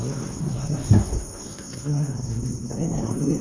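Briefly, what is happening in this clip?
Steady night chorus of crickets, a high, rapidly pulsing trill that does not let up. A few soft thumps come through it.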